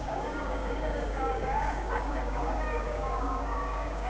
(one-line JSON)
{"title": "thanjavur speeches - tamil nadu, india", "description": "recorded in my hotel room - there were numerous political campaigns going on simultaneously in the town - the sound scape was fantastic!\nrecorded november 2007", "latitude": "10.79", "longitude": "79.14", "altitude": "56", "timezone": "Europe/Berlin"}